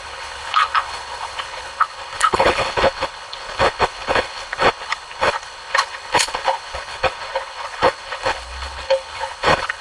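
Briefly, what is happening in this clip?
Scattered light clicks and taps of plastic as the router's housing and its strip antennas and cable are handled and fitted in place, a few sharper clicks among them.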